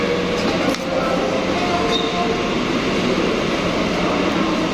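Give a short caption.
Busy restaurant din: a steady wash of background chatter and ventilation noise, with a few short clinks of a metal fork and spoon on a plate.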